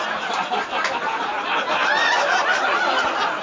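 Comedy club audience laughing and chuckling steadily, with a few individual laughs standing out.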